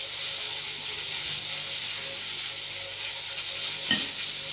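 Steady hiss with a faint low hum, and a single sharp clink of cutlery on a plate about four seconds in.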